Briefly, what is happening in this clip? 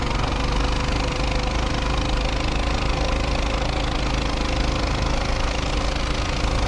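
Coleman BT200X mini bike's small single-cylinder four-stroke engine running at riding speed, with wind noise over the microphone adding a heavy low rumble.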